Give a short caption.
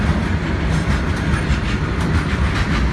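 Indian Railways covered goods wagons rolling past close by in a long freight train: a steady, loud rumble with the wheels clacking over the rail joints.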